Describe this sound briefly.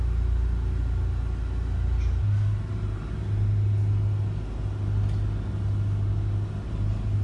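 Water taxi's engine running underway, a steady low rumble heard from inside the cabin.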